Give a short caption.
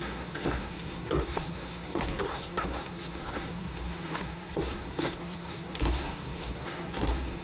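Wooden spatula stirring a thick masala in an aluminium pot, with frequent sharp knocks and scrapes against the pot over a low frying sizzle.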